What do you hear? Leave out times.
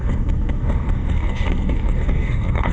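Handling noise from a handheld camera being moved over comic book pages: faint scattered clicks and rubbing over a low steady hum.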